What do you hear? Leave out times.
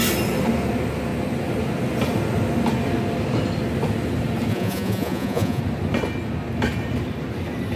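WAP-7 electric locomotive and its passenger coaches rolling past close by. A rumble swells as the locomotive draws level, with a thin steady squeal from the wheels.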